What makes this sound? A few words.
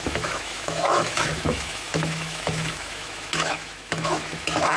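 frying food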